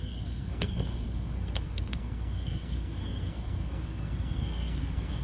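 Outdoor ambience: a bird giving short, slightly falling chirps about once a second over a low steady rumble, with a few faint clicks. The sound drops out for a moment just after the start.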